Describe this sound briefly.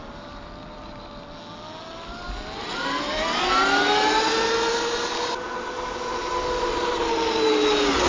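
OSET 20R electric trials motorcycle's motor whining under full throttle. The pitch rises as the bike picks up speed, holds steady.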